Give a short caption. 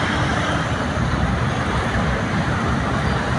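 Steady road traffic noise with a low rumble.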